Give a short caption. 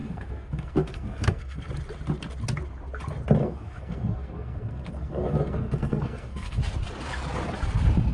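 Scattered clicks and knocks of a metal jig and hook being handled against a queenfish on a wet boat deck, over a steady low rumble of the boat and wind on the microphone.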